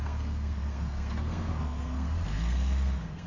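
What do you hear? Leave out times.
Side-by-side UTV engine revving in short repeated bursts, rising and falling as it crawls over rock obstacles.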